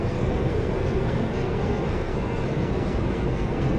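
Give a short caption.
Passenger train running through a tunnel, heard from inside the carriage as a steady rumble and rush of noise.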